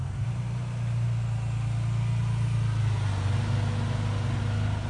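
Ferrari Testarossa's flat-12 engine running steadily at low revs as the car rolls slowly past, with a slight swell midway.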